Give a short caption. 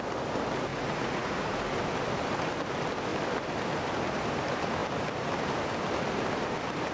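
Steady rushing of a waterfall and rain-swollen mountain stream, mixed with falling rain.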